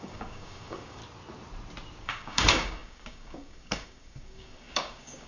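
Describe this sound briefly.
A wooden front door being opened and pulled shut.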